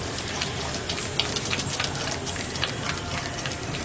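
Wooden spoon stirring thick custard in a metal pot as it cooks stiff, with irregular light clicks and scrapes of the spoon against the pot over a steady low hum.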